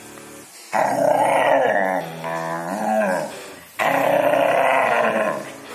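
A desi dog gives a quieter grumble, then two long, loud growl-howls with its mouth wide open, and a third begins near the end. It is an angry protest at being told to get off the bed.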